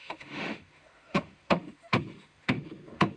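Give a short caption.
Plywood scraping a few times as a wooden divider is slid into a plywood box.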